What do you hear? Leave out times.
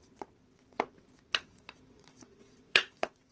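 Hands kneading and pressing a sticky fish bait dough on an enamel plate: a run of sharp wet clicks and smacks as the fingers squeeze and pull at the paste.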